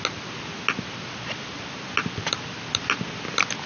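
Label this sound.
computer mouse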